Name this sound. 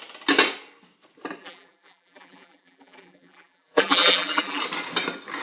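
bowl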